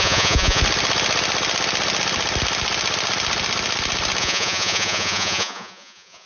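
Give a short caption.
Tokyo Marui AK Storm NGRS (next-generation recoil shock) airsoft electric rifle, fitted with a Jefftron Leviathan trigger unit, test-firing.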